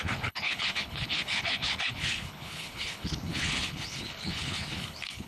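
Small hand saw cutting through a wooden branch: a quick run of back-and-forth strokes, then slower strokes, with two sharp clicks near the end.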